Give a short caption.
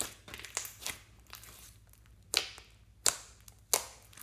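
Hands squeezing and kneading thick pink slime.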